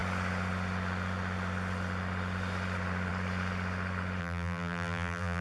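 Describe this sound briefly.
Tractor diesel engine running steadily under load while pulling a plough.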